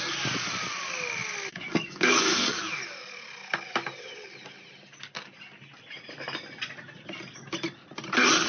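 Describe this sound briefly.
Workshop tool noise.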